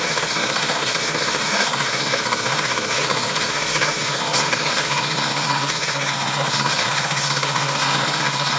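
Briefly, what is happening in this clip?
Bowman E101 toy live steam engine and the model workshop machines it drives through rubber bands off a lineshaft, all running together with a fast, steady mechanical clatter.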